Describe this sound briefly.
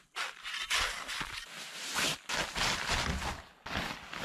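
Crunching in packed snow and rustling of a canvas tarp being handled, in irregular bursts.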